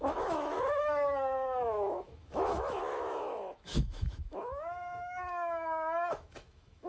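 Angry domestic cat yowling in warning as a hand reaches for the plush toy it is clutching: three long drawn-out yowls, the first sliding down in pitch, with harsh breathy stretches between them. A few sharp clicks or knocks come about four seconds in.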